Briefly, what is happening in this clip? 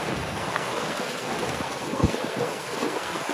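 Wind on the microphone over small waves lapping at the shore.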